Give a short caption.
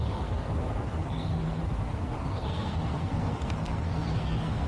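Outdoor ambience.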